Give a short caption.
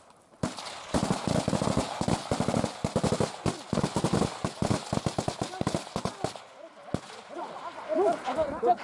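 Automatic rifle fire.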